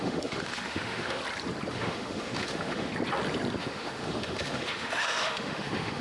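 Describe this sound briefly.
Wind buffeting the microphone over the water noise of a small hand-rowed boat on a river.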